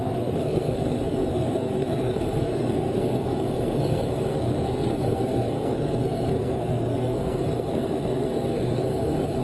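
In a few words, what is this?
jet aircraft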